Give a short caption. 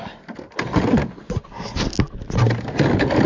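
Plastic hood of a 1997 Arctic Cat ZR600 snowmobile being lowered and fitted into place: a run of irregular knocks, scrapes and rattles.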